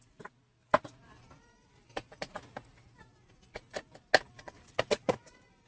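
Scattered sharp clicks and taps of hands and a screwdriver handling a laptop's plastic bottom case while the drive-bay cover is being opened. Faint animal calls sound in the background.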